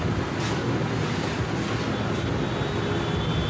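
Steady background hiss of room noise, with faint strokes of a marker writing on a whiteboard.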